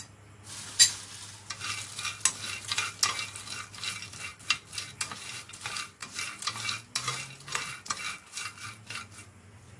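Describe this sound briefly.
Dried shrimp, almonds and walnuts being dry-roasted in a hot nonstick frying pan, stirred with a spatula: quick scraping strokes and light clattering of the hard pieces against the pan.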